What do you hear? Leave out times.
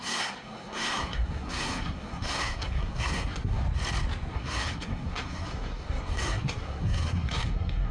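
Green silver birch being turned on a foot-powered pole lathe. After a few scattered knocks.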